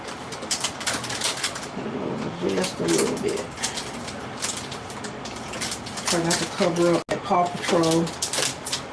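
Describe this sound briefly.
Crinkling and clicking of plastic candy packets as they are handled and tucked into a gift basket, with irregular small crackles and taps.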